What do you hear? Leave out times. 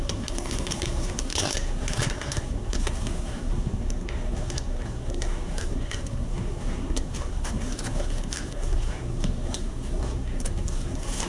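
Scissors snipping through a card pack's waxed-paper wrapper, with crinkling of the wrapper as it is handled.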